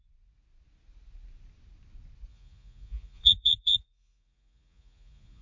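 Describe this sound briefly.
Gundog whistle blown close by in short, high pips.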